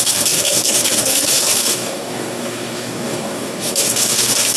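Wire whisk beating a thickened egg-yolk hollandaise base in a stainless steel bowl, with rapid, even wet strokes. It pauses about one and a half seconds in and starts again about three and a half seconds in.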